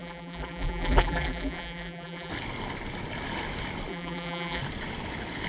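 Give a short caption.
Water sloshing and splashing as a person and a dog wade through shallow floodwater in a swamp.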